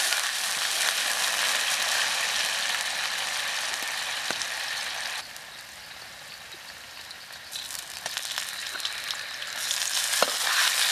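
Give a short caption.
Garlic sizzling in hot oil in a steel wok, with a metal ladle clicking and scraping against the pan.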